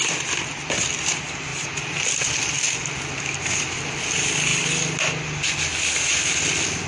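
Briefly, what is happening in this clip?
Packaging being handled.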